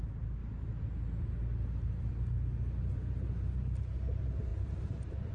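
Steady low outdoor rumble with no clear single source, plus a few faint clicks.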